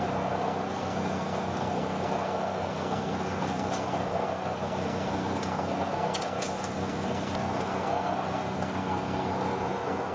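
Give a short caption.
Tractor engine running at a steady speed, driving a hammer mill through a flat belt from its belt pulley while the mill pulverizes dry clay into powder. The machinery's even hum and low pulsing carry on without a break.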